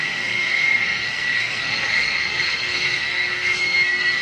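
Boeing 727's Pratt & Whitney JT8D jet engines running at taxi power: a steady high-pitched whine over a rushing hiss.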